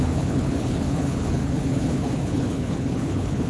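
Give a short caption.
A light helicopter's engine and rotors running steadily in flight, heard from inside the cabin as a loud, even drone with a low hum.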